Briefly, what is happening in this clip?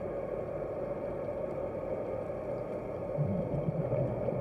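Underwater scuba breathing.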